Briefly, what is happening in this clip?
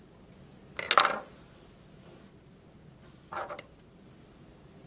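Hands working at a needle-felting table: quiet room tone broken by a handful of brief small clicks and light knocks.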